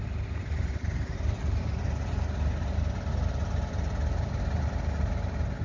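Diesel tractor engines idling, a steady low rumble.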